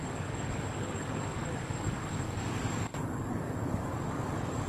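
Steady outdoor rumbling noise with a faint high whine above it, dipping briefly about three seconds in.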